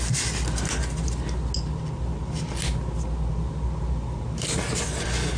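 Paper and sticker handling on a desk: a few scattered light clicks and taps, then a louder rustle of paper about four and a half seconds in, as a planner sticker is peeled off its sheet and pressed onto a page.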